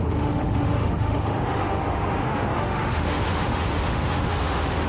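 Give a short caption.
Yamaha MT-15 motorcycle engine running steadily while riding at about 50 to 65 km/h, with heavy wind rush on the microphone.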